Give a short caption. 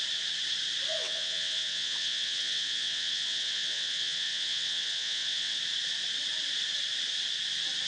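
Steady, high-pitched insect chorus.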